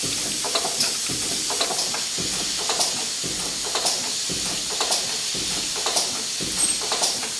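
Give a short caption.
1923 R. Wolf steam engine running steadily.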